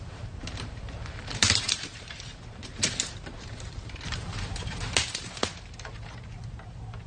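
Dry twigs and brush crackling and snapping underfoot and against the body as someone pushes through thick undergrowth, in a handful of sharp bursts over a steady low hum.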